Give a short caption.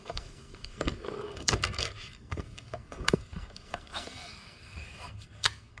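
Scattered knocks and clicks of fishing rods and reels being handled on the deck of a bass boat.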